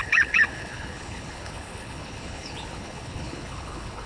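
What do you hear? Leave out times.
Middle spotted woodpecker calling.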